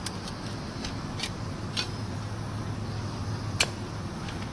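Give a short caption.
Light clicks, taps and scrapes of handling a small canister gas stove, its metal pot and lid, and a box of matches while lighting the stove.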